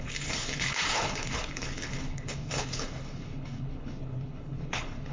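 Wrapper of a 2015-16 Upper Deck O-Pee-Chee Platinum hockey card pack crinkling, and the cards inside rustling as they are handled. The loudest crackle comes about a second in, and there is a single sharp click near the end.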